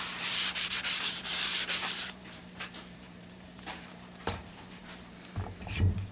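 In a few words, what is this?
sanding block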